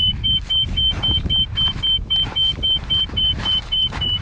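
Mammut Barryvox S avalanche transceiver in search mode beeping fast, about four short high-pitched beeps a second at a steady pitch, over low rumbling noise. The fast beep rate is the close-range signal of a buried transmitting transceiver roughly a metre and a half away during the fine search.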